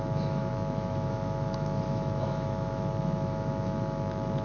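Steady electrical hum, several steady tones held together at an even level.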